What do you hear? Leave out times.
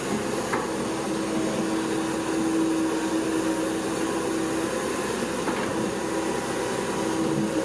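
Komatsu PC200-8 hydraulic excavator working.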